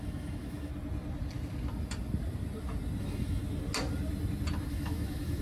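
Workshop sounds at a car's front suspension: a steady low mechanical hum with a few sharp clicks of hand tools, the loudest about three and a half seconds in and near the end.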